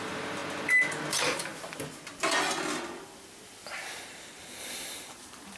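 Microwave oven running with a steady hum, then a short beep about half a second in as a panel button is pressed, and the door pops open with a loud clack, after which the hum dies away. A second clatter follows as the plate is handled, then soft rustling of steamed cabbage leaves.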